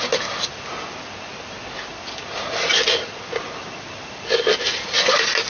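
A Kydex tin holder being handled, the stiff plastic rubbing and scraping, then a quick run of sharp clicks and scrapes near the end as a metal tin is worked into the tight holder.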